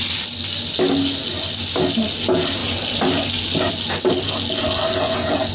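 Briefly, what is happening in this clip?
Butter sizzling in a frying pan with chilli powder frying in it, a wooden spatula stirring and scraping the pan in a series of short strokes.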